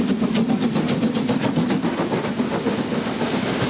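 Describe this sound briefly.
Narrow-gauge steam locomotive approaching and passing, its exhaust chuffing and growing steadily louder as it nears.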